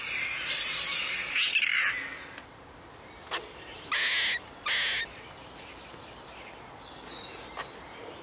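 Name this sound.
squirrel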